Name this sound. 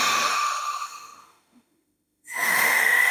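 breathing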